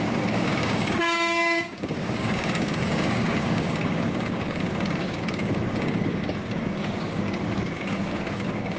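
Cabin noise of a moving KSRTC Sarige bus, a steady engine and road rumble, with a single horn blast lasting under a second about one and a half seconds in.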